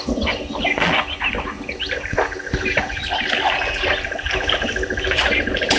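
Wild birds calling and chirping, many short chirps overlapping, with a louder call near the start and another about five and a half seconds in; a steady, fast trill joins about two and a half seconds in.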